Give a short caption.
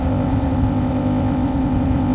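A 2018 BMW 440i's turbocharged 3.0-litre inline-six idling fast just after a cold start, heard at the M Performance exhaust tailpipe with its valves closed: a loud, steady, even drone.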